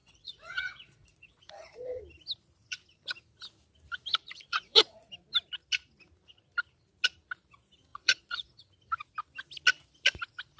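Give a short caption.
Young guinea fowl keets and a chick pecking at grass, with many quick clicks and rustles. Soft chirps and clucking calls run through it, with a few falling call notes.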